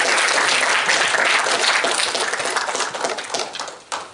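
Audience applauding, steady at first and then dying away about three and a half seconds in, with one last sharp clap as it fades.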